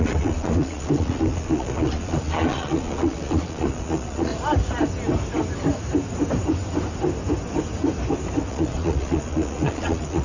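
Mason Bogie 0-6-4T steam locomotive under way, its exhaust chuffing in an even beat of about three a second over a steady hiss of steam.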